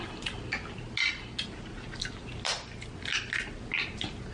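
Snow crab leg shells cracking and snapping as they are broken apart by hand to get at the meat: about a dozen sharp, irregular cracks and clicks, loudest a little over a second in and again past the middle.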